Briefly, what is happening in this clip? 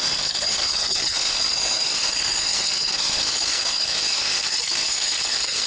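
SDS Max rotary hammer with a 1 1/8 inch bit running without a break, hammer-drilling into stone facing: a steady hammering rattle with a high whine over it.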